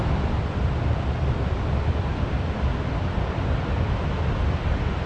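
Steady rushing of a flowing forest stream.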